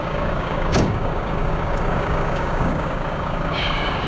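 Truck's diesel engine idling steadily, with one sharp knock about a second in and a brief high tone near the end.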